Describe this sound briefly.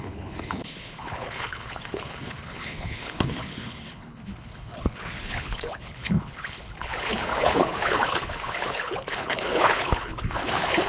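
Water splashing and sloshing with reeds rustling as a shot duck is reached for and pulled out of the water by hand.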